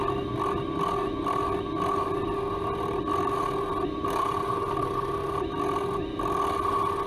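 Wood lathe running with a steady motor whine while a hand-held turning tool cuts the outside of a spinning yew bowl blank. The cutting noise swells and eases as the tool bites in and backs off.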